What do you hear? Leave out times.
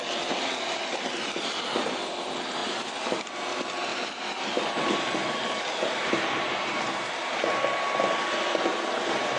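Shark Detect Pro IW3611 cordless stick vacuum running, a steady motor whine over a rush of suction air, with scattered ticks and rattles as rice grains and crumbs are sucked up.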